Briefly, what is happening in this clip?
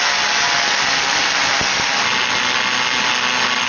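Angle grinder running with its abrasive disc pressed on a brass dome, grinding down a rough lumpy patch on top: a steady grinding whir that changes tone slightly a few times as the pressure shifts.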